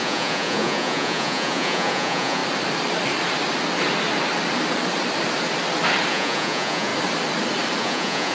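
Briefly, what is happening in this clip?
Breathing (platen) veneer dryer at work: a steady, loud rushing hiss as steam vents from its heated plates.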